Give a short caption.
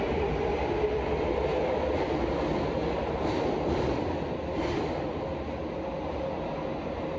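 Prague Metro line A train running between stations.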